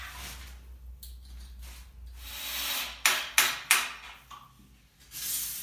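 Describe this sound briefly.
Cordless drill-driver run in several short bursts to drive self-tapping press-washer screws into timber floor joists and steel angle brackets.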